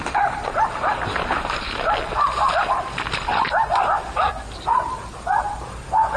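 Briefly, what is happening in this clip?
Giant schnauzer whining and yipping in a quick series of short high calls.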